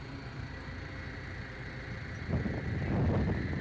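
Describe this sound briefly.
Car-carrier truck engine running steadily.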